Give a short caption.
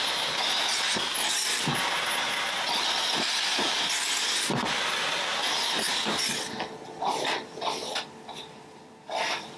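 Dyson Supersonic hair dryer blowing through hair wound on a round brush.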